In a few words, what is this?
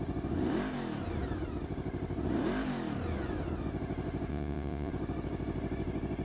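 motorcycle engine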